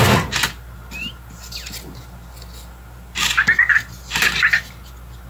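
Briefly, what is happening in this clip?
Handling noises as a plastic Anki light cube is picked up and set down on a glass tabletop.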